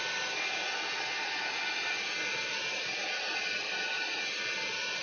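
Small handheld hair dryer running steadily, a constant rush of blown air with a thin, even motor whine, drying freshly varnished paper.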